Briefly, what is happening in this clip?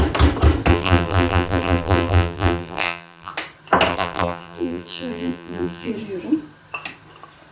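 Garlic cloves being pounded in a wooden mortar with a pestle: rapid, even knocking in two long runs.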